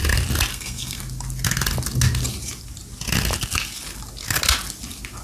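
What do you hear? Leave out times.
Dry, brittle soap being cut with a knife.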